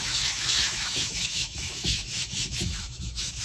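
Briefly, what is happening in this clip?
Palms rubbing over the back of a sheet of Bristol paper pressed onto a gel plate, burnishing it to pull a ghost print.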